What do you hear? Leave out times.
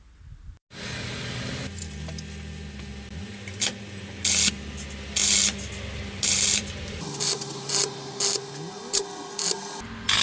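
Stick (arc) welding.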